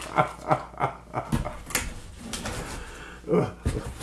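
Bubble wrap and cardboard crackling and rustling as packed items are lifted out of a box. Faint laughter trails off at the start, and there is a short vocal sound near the end.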